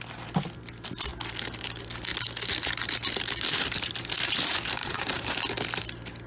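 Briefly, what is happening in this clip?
Foil wrapper of a 1995 Upper Deck SP baseball card pack being torn open and peeled back by hand, crinkling and crackling.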